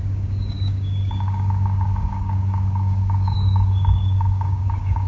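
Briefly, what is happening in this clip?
Woodland birdsong.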